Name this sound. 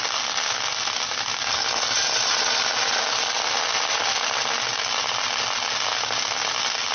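rain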